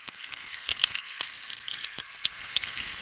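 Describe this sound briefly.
Scattered light metallic clicks and taps from hand tools and engine parts being handled, over a steady hiss.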